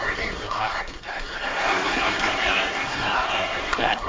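Several voices shouting and whooping over one another, over the low steady hum of an idling engine.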